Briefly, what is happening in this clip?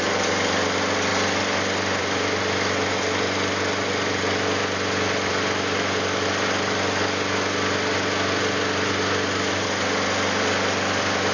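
Small petrol engine of a hay chopper running steadily while hay is fed in and shredded.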